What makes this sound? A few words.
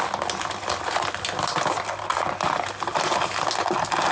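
pouring grain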